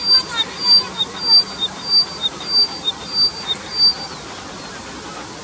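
Upland pipit singing: a steady series of short, high two-part notes, about one every 0.6 s, stopping about four seconds in.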